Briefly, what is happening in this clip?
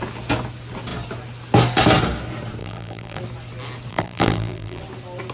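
Clicks and light metallic clatter of a knife and hands working on a black metal wire K-cup storage drawer, cutting it free of its packaging.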